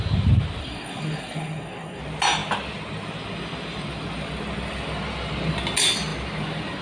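Two sharp clinks of steel kitchenware, about two and five and a half seconds in, over a low steady hum; a few dull knocks at the start.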